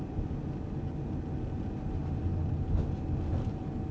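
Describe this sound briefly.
Cabin noise of a Boeing 787-9 taxiing after landing.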